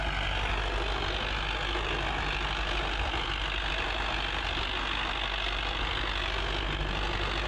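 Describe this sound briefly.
Sonalika DI-750 III tractor's diesel engine running steadily under load as it pulls a disc harrow through the soil, getting a little louder as it comes close.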